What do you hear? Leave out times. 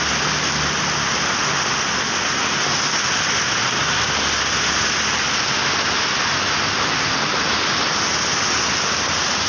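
Heavy downpour: a steady hiss of rain pouring onto a wet road, with cars driving through the standing water.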